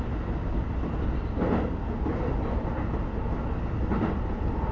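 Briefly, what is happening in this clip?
Sotetsu commuter train running at speed, about 65–75 km/h, heard from inside the passenger car: a steady low rumble with scattered clicks and knocks from the wheels and running gear.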